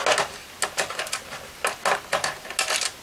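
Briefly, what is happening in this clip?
Precision screwdriver undoing a screw in a laptop's plastic bottom case: a run of small, irregular clicks and ticks.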